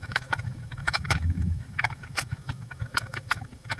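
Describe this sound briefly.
Plastic 3D puzzle-ball pieces being pressed into place on the curved shell of a Ravensburger puzzle ball.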